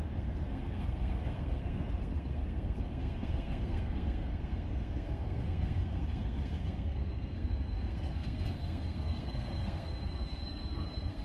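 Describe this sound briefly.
Boxcars and autoracks of a Union Pacific manifest freight train rolling past with a steady rumble of wheels on rail. High-pitched wheel squeal comes and goes.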